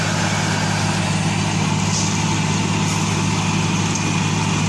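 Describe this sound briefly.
A heavy engine running steadily.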